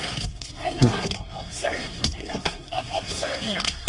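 Voices from the dashcam footage, with a few sharp knocks as officers strike the SUV's driver-side window to break it.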